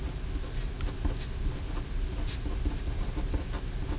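Ballpoint pen scratching on paper in a run of short writing strokes, over a low steady background rumble.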